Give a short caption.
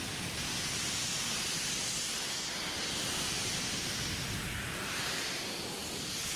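Adam's Polishes Air Cannon electric car dryer blasting a steady, loud rush of air out of its nozzle, blowing water off a truck's wet hood. The hiss shifts in tone a few times as the jet moves across the paint.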